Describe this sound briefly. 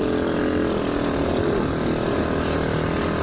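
Small ATV engines running through off-road riding, the engine note rising and falling over and over as the throttle is opened and eased off.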